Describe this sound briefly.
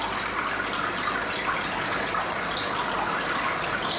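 Aquarium filter's return water trickling and splashing steadily into the tank, a constant patter of small drips, over a faint steady hum.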